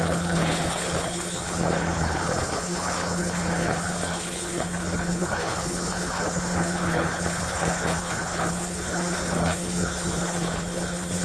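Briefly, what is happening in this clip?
Ryobi 40V battery-powered string trimmer running at a steady speed, its line whipping through tall centipede grass with many small slapping ticks.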